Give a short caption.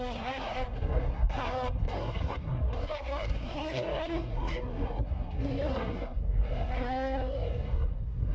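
Rally cars at racing speed on a twisting tarmac stage, one after another.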